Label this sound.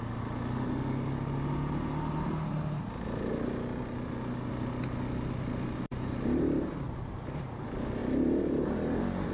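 dirt bike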